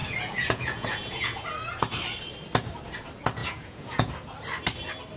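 A heavy butcher's knife chopping goat meat on a wooden log block, a steady chop about three times every two seconds. Chickens clucking in the background.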